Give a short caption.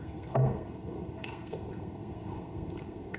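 Thick chili-and-soy seasoning sauce pouring from a bowl onto stacked perilla leaves in a glass container, with soft wet splats and drips.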